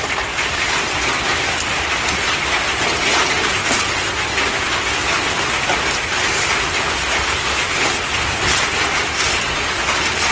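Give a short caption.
Banana leaves rustling and crackling as they are peeled open by hand from a parcel of fish cooked in them, with sharper crinkles now and then.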